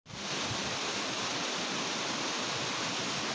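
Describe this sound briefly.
Fast, muddy stream rushing over boulders, a loud steady wash of water heard close.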